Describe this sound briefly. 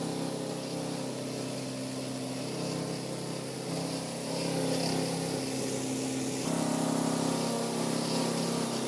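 Mini combined rice mill (husker and polisher) running while milling paddy into rice: its electric motor and milling works make a steady hum with a rushing noise over it.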